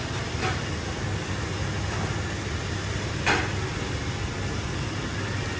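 Steady background noise, a low hum under an even hiss, broken by two brief noises, the louder one about three seconds in.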